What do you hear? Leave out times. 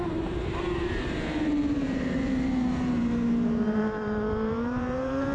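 Onboard sound of a 1000 cc racing superbike's engine on a wet track. The engine note rises and falls repeatedly as the bike accelerates and slows through corners, with a couple of sudden steps in pitch at gear changes, over a steady hiss of wind and spray.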